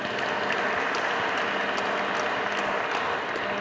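Audience applauding steadily, many hands clapping at once, dying down slightly near the end.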